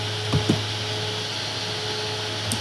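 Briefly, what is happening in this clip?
Computer mouse clicking.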